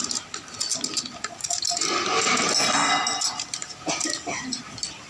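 Small knife clicking and scraping as it cuts cauliflower florets into small bits, with bangles clinking on the wrists. A brief muffled hazy noise rises and falls around the middle.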